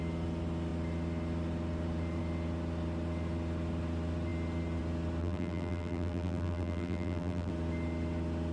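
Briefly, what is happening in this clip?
Genie S-65 telescopic boom lift's engine running steadily with its motion alarm giving repeated short beeps as the turntable swings.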